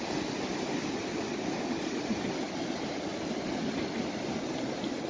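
Ocean surf washing onto a sandy beach: a steady, even rushing noise.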